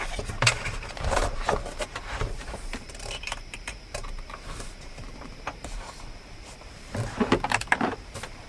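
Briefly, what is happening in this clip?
Hands setting up a tablet in its keyboard case and handling charging cables.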